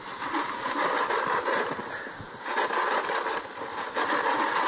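White plastic jug crackling and rattling while a horse holds it in its mouth: a rapid, irregular run of crinkly clicks, busiest around the middle and near the end.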